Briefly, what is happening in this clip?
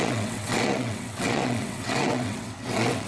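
Turbocharged BMW M50B30 stroker straight-six running for the first time after a rebuild, very loud because the exhaust comes straight off the turbo with no dump pipe fitted.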